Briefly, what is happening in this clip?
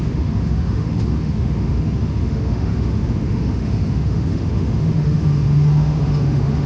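ATR 72-600 twin-turboprop cabin sound on landing.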